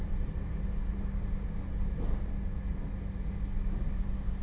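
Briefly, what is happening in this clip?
A JR Hokkaido 721 series electric multiple unit motor car (KuMoHa 721), heard inside the passenger cabin, coasting with traction power off. Wheels run on the rails with a steady rumble and a steady low hum.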